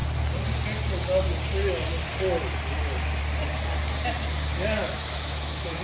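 A steady low rumble, with faint distant voices over it.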